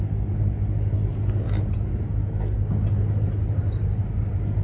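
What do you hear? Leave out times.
A steady low engine hum, like a motor idling.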